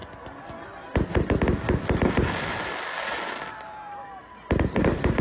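Aerial fireworks bursting: a rapid string of sharp bangs about a second in, followed by a fizzing crackle of sparks, then a second quick cluster of bangs near the end.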